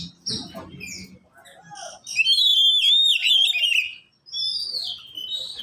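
Oriental magpie-robins singing: fast, varied whistled phrases and slurred notes, the loudest a quick run of repeated downslurred notes mid-way, with more separate whistles after it.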